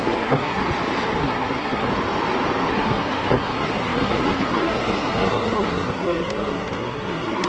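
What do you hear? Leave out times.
Steady wind rushing over a chest-mounted action camera's microphone, with road and tyre noise, while riding a TurboWheel Phaeton electric scooter.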